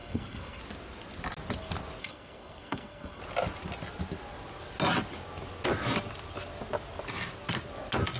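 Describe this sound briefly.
Cleaver chopping cooked quail on a wooden cutting board.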